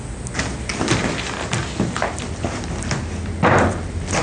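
A cat scrambling on a wooden parquet floor and into a fabric pop-up play cube: scattered rustles of the fabric and light knocks, with one louder thump about three and a half seconds in.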